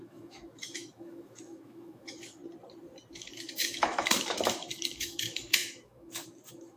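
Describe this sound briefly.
Florist's hand pruning shears snipping flower stems: sharp snips and clicks at irregular intervals.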